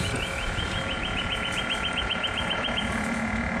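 An animal calling in a rapid, even run of short chirps, about seven a second, for about three seconds, over steady high tones and a low muffled rumble.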